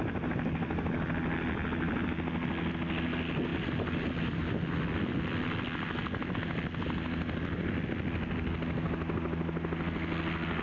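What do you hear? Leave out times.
Radio-controlled scale model helicopter running steadily, its rotor and motor making a loud hum.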